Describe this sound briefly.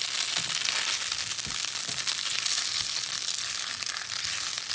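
Pelmeni frying in oil in a non-stick pan: a steady, crackling sizzle while a silicone spatula pushes the dumplings around.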